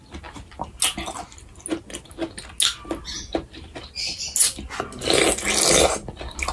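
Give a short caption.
Close-up chewing and crunching of food eaten by hand, fried tilapia and boiled vegetables with rice: wet mouth sounds with many sharp little crunches.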